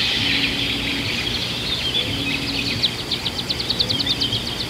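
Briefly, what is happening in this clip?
Wild birds chirping and trilling together in a busy chorus over a faint steady background.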